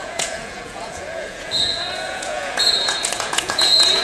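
Crowd chatter in a gym, with a run of knocks and thuds in the second half as the wrestlers go down to the mat, and a few short high squeaks.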